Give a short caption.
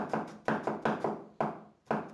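Chinese cleaver rapidly chopping red onions on a bamboo cutting board: fast, even knocks of the blade on the wood, with a few short pauses.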